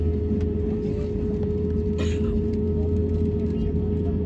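Cabin noise inside an Airbus A320-family jet taxiing: a steady low engine drone with a constant hum, and a brief hiss about two seconds in.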